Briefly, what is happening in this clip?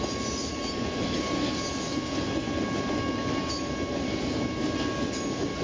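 BNSF intermodal freight cars loaded with highway trailers rolling past at speed: a loud, steady rumble of wheels on rail. Over it runs a constant high ringing whine, with scattered short squeals from the wheels.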